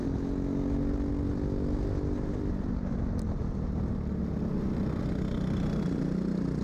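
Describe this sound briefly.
Racing kart engine heard from the driver's seat at speed.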